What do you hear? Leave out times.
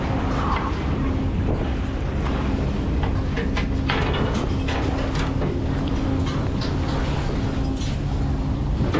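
Fishing boat's engine and deck machinery running steadily, with irregular knocks and clatter from gear and fish being handled, and wind buffeting the microphone.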